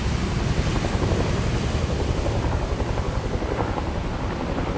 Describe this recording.
sound of the waves, Great wind and waves, sound of the Helicopter through, Zoom H2n MS+XY